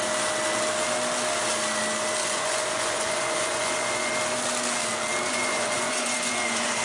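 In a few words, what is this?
vacuum cleaner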